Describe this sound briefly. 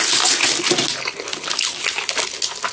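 A person biting into and chewing crispy fried chicken, a dense run of crunches from the breaded crust.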